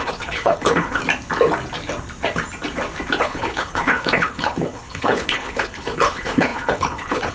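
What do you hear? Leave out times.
Great Dane lapping and slurping thin ragi malt porridge from a steel bowl: a fast, irregular run of short wet laps.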